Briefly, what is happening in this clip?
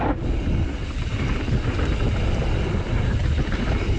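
Mountain bike descending a bike-park trail: steady loud rush of wind over the microphone, with the bike rattling and chattering over rough ground.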